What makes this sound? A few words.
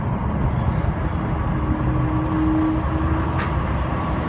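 truck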